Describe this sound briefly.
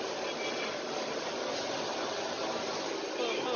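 Bundi (gram-flour batter droplets) deep-frying in hot oil in an iron kadai, with a steady sizzle and occasional clinks of a metal perforated ladle against the pan.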